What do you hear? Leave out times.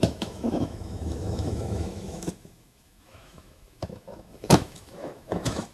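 Packing tape on a cardboard box being slit and pulled open.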